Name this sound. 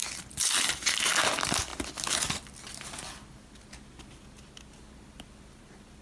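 sticker packet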